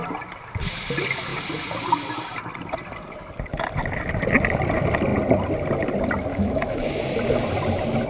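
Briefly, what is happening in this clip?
Muffled underwater gurgling and rushing of scuba air bubbles and moving water, recorded through a GoPro's waterproof housing.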